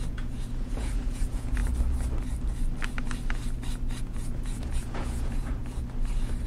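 Small paintbrush working white paint onto the edge of a laser-cut wooden piece: faint, irregular scratchy strokes and light taps, over a steady low hum.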